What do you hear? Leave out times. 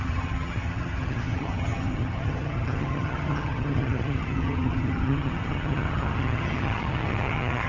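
City street ambience: a steady rumble of traffic from cars passing on a wide avenue.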